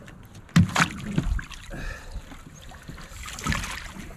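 Knocks and water sounds at the side of a fishing boat as a large catfish is landed in a net. A sharp knock about a second in is the loudest, with a few smaller knocks after it.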